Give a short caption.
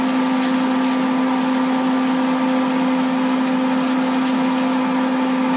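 A steady, even hum with overtones, unchanged throughout, with faint light ticks over it from the phone being handled.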